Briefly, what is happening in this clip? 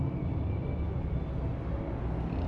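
City street traffic: car and bus engines running and passing.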